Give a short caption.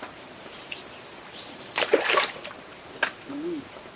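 Small irregular splashes of water and sharp clicks.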